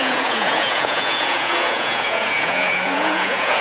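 Several rallycross cars racing past at full throttle, their engines revving, with pitches rising and falling as they change gear and overlap.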